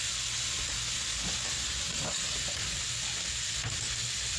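Seasoned pork loin chops sizzling in a hot cast-iron skillet: a steady frying hiss. A few short clicks come through it, the sharpest about four seconds in.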